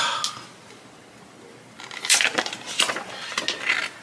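Paper rustling and crinkling in short bursts with a few light clicks, as a printed instruction booklet is handled and leafed through: one burst at the start, then more from about two seconds in.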